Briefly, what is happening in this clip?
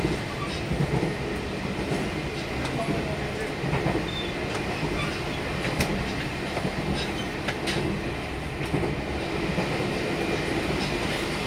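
Taiwan Railways Fu-Hsing class passenger carriage running along the line, heard from inside: a steady rumble of wheels on rail, broken by a few sharp clicks.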